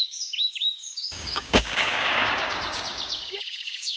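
Birds chirping in a rapid run of short falling notes; about a second in, a sudden loud bang with a rumbling, hissing tail that dies away over about two seconds, while faint birdsong goes on.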